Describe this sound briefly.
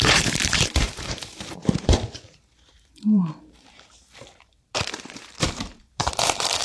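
Plastic and foil packaging of instant cup noodles crinkling and tearing as it is opened: the plastic wrap around the glass noodles and the foil seasoning sachets. The sound comes in bursts with short pauses between them.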